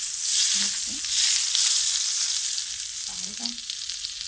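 Hot oil tempered with crushed red chillies (a tadka) sizzles loudly as it is poured from a pan onto cold yogurt. It is a dense hiss that eases off slightly toward the end.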